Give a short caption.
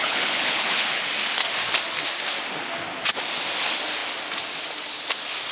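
Sea surf washing against the rocks at the foot of a cliff: a steady rushing that swells and eases. A few sharp clicks cut through it.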